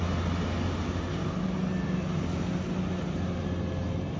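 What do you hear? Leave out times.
Kubota DC-105X combine harvester's diesel engine and threshing gear running steadily under load while cutting rice.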